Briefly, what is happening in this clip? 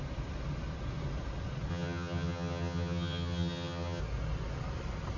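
Steady low rumble of a car's engine and road noise heard from inside the cabin while crawling in a traffic jam.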